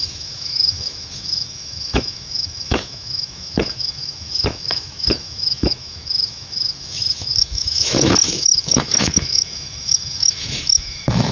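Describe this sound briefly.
Field cricket chirping steadily in a rapid, high-pitched pulsed trill. Scattered sharp clicks and a burst of rustling in dry rice stubble come from hands and feet working the ground.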